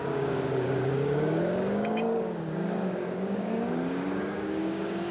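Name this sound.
car engine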